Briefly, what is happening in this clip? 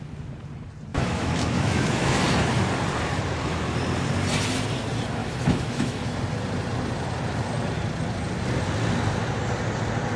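Road traffic: car and truck engines running and passing by, with one sharp knock.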